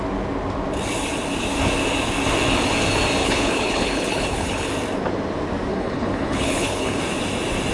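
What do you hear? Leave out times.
Bicycle riding along a road at speed: a steady rumble of tyres and wind.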